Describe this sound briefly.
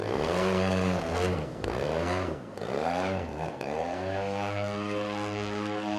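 Propeller engine of a giant-scale radio-control aerobatic airplane running in flight, its pitch and tone rising and falling through the manoeuvres.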